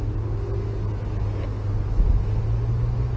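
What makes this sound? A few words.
motor vehicle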